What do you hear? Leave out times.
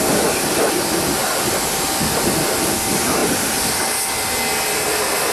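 Pressure washer spraying water onto a tractor's bodywork: a steady hiss of spray over the even whine of the washer's motor and pump.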